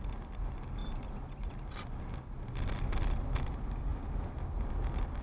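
Road noise inside a moving car: a steady low rumble of engine and tyres, with scattered light clicks and rattles.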